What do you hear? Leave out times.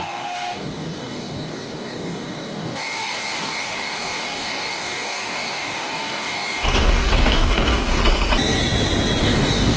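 A cut-together run of military sounds: a transport aircraft's engines droning with steady whining tones.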